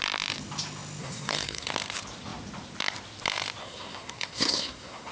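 High-current electric arc sparking through graphite pencil lead held between jumper-lead clamps: irregular sharp snaps and crackles, with a short hissing burst near the start.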